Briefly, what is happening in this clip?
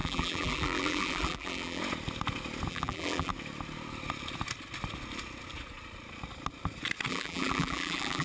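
Dirt bike engine running hard, revving up and falling back repeatedly as the rider accelerates and shuts off along a rough trail, with frequent clattering knocks from the bike over the bumpy ground.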